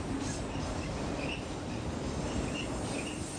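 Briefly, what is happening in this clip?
Freight train of enclosed autorack cars rolling past close by: a steady loud noise of steel wheels on rail, with thin high wheel squeals coming and going.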